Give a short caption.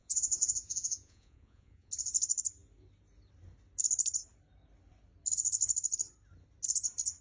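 Kemade kepala merah, a small red-and-black songbird, singing.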